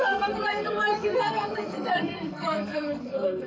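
Several women praying aloud at the same time, their voices overlapping in one continuous stream of speech.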